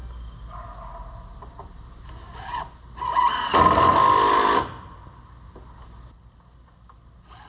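Cordless drill-driver driving a screw into a wooden facing board: a brief spin, then the motor running with a steady whine for about a second and a half before it stops.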